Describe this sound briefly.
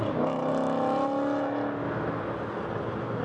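2013 Ford Mustang GT's 5.0 Coyote V8, through long-tube headers, a high-flow catted X-pipe, deleted resonators and a Magnaflow Street Series axle-back, accelerating hard away, the revs climbing and falling with each upshift and fading with distance.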